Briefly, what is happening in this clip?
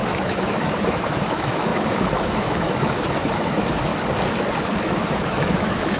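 Small rocky mountain creek flowing over stones in shallow riffles: a steady sound of running water.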